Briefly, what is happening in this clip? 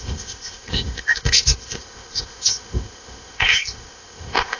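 Felt-tip marker scratching across paper as a drawing is coloured in.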